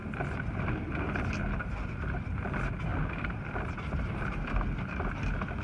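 Strong gusting wind buffeting the microphone, a steady rumbling noise that swells and eases.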